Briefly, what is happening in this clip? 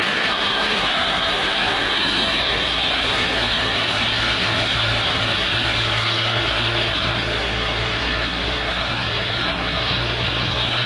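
Plasser Duomatic track-tamping machine travelling along the rails, its diesel engine humming steadily over the rumble of its wheels on the track.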